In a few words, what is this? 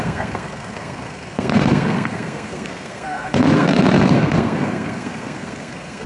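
fireworks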